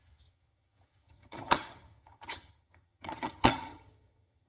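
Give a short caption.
Capsule coffee machine being loaded.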